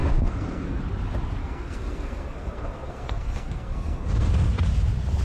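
Wind rumbling on an action camera's microphone, with a couple of thuds in the first half second and a few faint ticks after.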